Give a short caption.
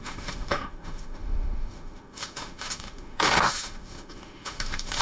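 Foil wrapper of a trading-card pack crinkling and tearing as it is handled and opened by hand.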